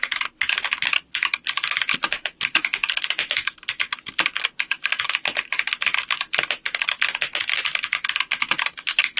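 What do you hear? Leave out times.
Fast typing on a 60% mechanical keyboard with Zeal Clickiez 40g switches on an FR4 plate in an aluminium case, with doubleshot ABS keycaps: rapid irregular key clacks.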